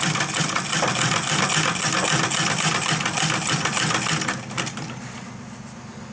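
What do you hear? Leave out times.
Sewing machine stitching through two layers of leather, running in four bursts of rapid, even stitches with short pauses between them.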